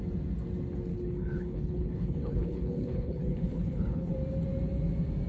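Jet airliner's engines heard from inside the cabin: a steady low rumble with a humming tone that starts to rise slowly about one and a half seconds in as the engines spool up for the engine check before takeoff.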